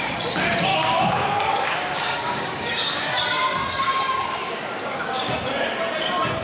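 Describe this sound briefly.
A basketball bouncing on a hardwood gym floor during play, amid a steady hubbub of spectators' and players' voices echoing in a large gym.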